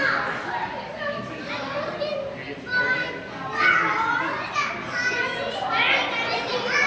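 Young children's voices, chatter and calls, overlapping and continuous, in a large indoor gym hall.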